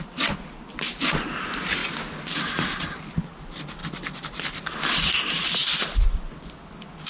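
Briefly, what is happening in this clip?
Handling noise of gloved hands working a metal framing square against a log end.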